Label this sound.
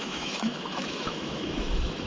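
water lapping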